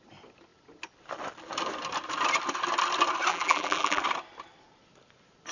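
A steel floor jack is dragged out from under the pickup. Its handle and wheels give a dense metallic rattling and clinking for about three seconds, then there is a single click near the end.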